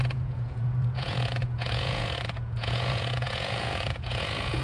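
Electric fillet knife running with a steady motor hum. Its blades rasp in a series of cutting strokes, each about a second long, as they saw through a fish fillet.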